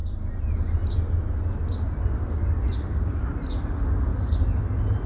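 A small bird chirping, short high chirps each dropping in pitch, about one a second, over a steady low rumble of outdoor background noise.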